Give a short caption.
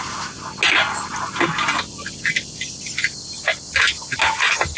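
Scattered sharp clicks and knocks of a perforated metal mounting rail being handled and fitted against a solar panel frame.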